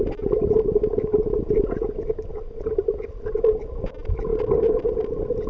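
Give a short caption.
Underwater ambience picked up by a camera beneath the surface: a steady, wavering mid-pitched hum over low rumbling, with scattered faint clicks and crackles.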